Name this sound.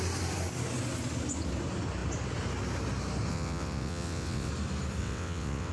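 traffic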